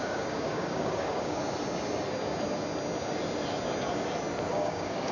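Electric hydraulic pump of an E & P Level C caravan levelling system running steadily while it drives the hydraulic corner steadies down to lift and level the chassis, with people talking in the background.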